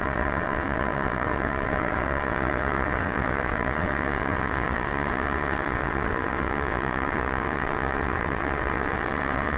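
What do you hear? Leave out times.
Bizon Z056 combine harvester's diesel engine running steadily at close range.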